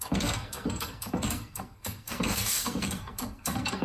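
Mechanical clunks and rattles in several short irregular bouts, from a floor jack being set up and worked to lift the car.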